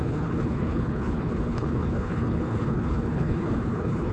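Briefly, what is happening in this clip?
Steady cabin noise of an Airbus A320 in flight, heard from a window seat over the wing: an even rush of engine and airflow noise with a faint steady hum underneath.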